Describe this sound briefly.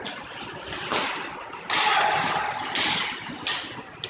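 Ice hockey play on an indoor rink.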